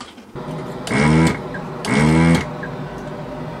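Small bench fume extractor fan switched on about half a second in and running steadily. Two short louder sounds of about half a second each come about a second apart.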